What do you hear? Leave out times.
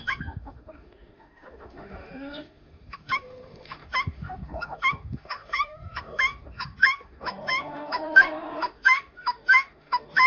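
A mixed flock of chickens clucking. The flock keeps up short overlapping calls.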